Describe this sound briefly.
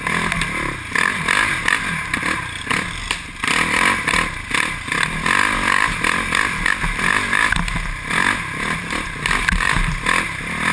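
Can-Am DS450X MX quad's single-cylinder four-stroke engine revving up and down under constant throttle changes while riding a rough trail.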